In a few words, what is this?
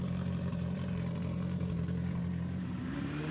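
car engine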